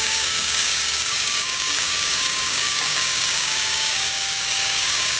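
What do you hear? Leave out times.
Raw chicken pieces sizzling in hot oil in a non-stick wok with onion, garlic and ginger.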